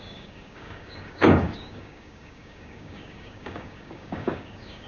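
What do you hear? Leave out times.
Casement windows being unlatched and pushed open: a string of short wooden knocks and thumps, about seven in all.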